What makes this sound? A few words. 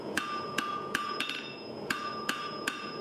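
hammer on anvil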